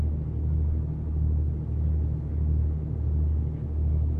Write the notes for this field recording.
Grey seal cruise ... Inner Farne ... background noise ... open lavalier mics clipped to baseball cap ...